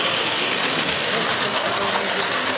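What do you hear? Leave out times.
O gauge model train running on three-rail track, a steady whirr of the locomotive's electric motor and wheels on the rails as it comes round the curve and passes close by.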